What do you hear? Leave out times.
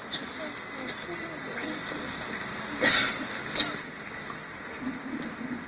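Steady outdoor background noise on a parade ground.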